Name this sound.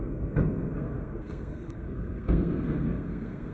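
dump truck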